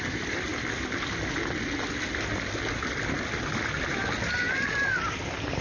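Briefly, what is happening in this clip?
Small garden fountain jets with water trickling steadily, with people's voices in the background.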